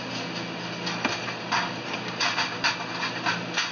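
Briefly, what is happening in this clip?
Sharp clicks and light metallic clatter as a small-engine carburetor is handled in a steel drain pan and a hand pressure-tester pump is worked to pressure-test its fuel inlet.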